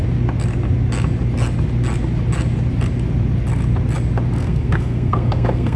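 Scattered, irregular small clicks and taps of a hand tool working the 8 mm screws on a plastic air filter box cover, over a steady low hum.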